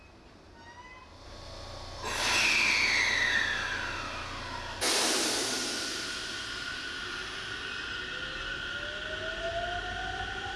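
JR Central 313 series electric train at the station: a sudden loud rush about two seconds in with a falling whine, a second sudden rush about four and a half seconds in, then a motor whine rising steadily near the end as the train picks up speed.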